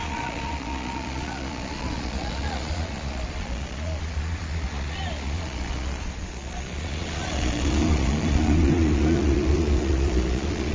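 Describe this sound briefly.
Scania K410iB coach's diesel engine rumbling as it pulls in and stands.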